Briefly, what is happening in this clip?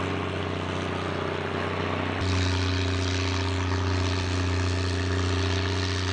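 International 1455 XL tractor's six-cylinder diesel engine running steadily under load while pulling a plough through heavy, wet clay, with a deep exhaust note from its non-original exhaust.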